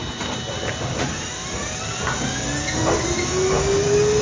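Electric commuter train pulling away, heard from inside the car: its motors give a whine that rises in pitch from about halfway through as it gathers speed, over a low running rumble with a few sharp knocks.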